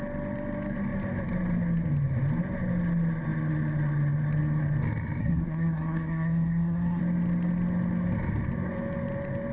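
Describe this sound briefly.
Alfa Romeo 155 race car's engine heard from inside its stripped, roll-caged cockpit, running hard at high revs on track.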